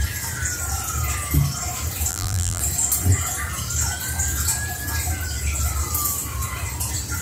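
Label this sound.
siren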